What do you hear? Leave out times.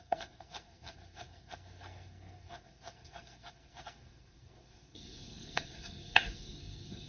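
Kitchen knife slicing green mango and red onion on a wooden cutting board.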